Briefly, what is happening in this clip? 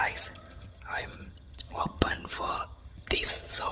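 A man whispering close to the microphone in short phrases with pauses between them.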